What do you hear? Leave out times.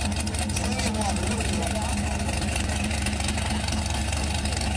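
V8 engine of a Chevrolet Chevelle SS muscle car idling, loud and steady, waiting in the burnout box.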